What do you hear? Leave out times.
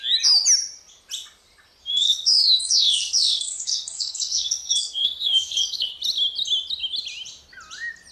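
Several Brazilian wild songbirds singing at once: a dense, continuous mix of quick high chirps and trills, with overlapping songs and only brief lulls.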